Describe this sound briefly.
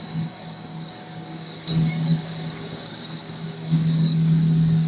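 Snack pellet extruder running with a steady motor hum and a constant high whine. Several louder irregular swells come through.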